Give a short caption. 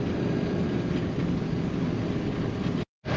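Case IH 1480 combine running steadily while cutting wheat: a continuous mechanical rumble with a faint steady whine.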